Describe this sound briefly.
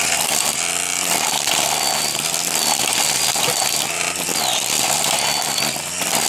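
Brush cutter running, with a high whine that wavers and dips now and then as the throttle changes.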